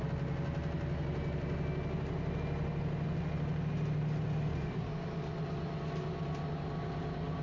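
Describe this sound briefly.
Mercedes-Benz O530G Citaro articulated bus driving along, heard from on board: a steady engine drone with tones that slowly rise and fall in pitch.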